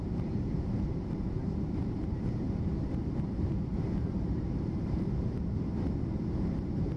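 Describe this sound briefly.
Steady low rumble of a Boeing 737-400's jet engines idling, heard from inside the cabin while the airliner waits to depart.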